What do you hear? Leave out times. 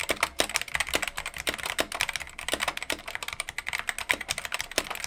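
Typing on an Alpherior Keys AK-TKL keyboard fitted with FlareTech red linear optical switches: a quick sound test of the switches. It is a dense, steady run of key clicks.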